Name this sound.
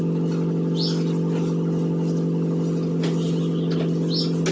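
spoon stirring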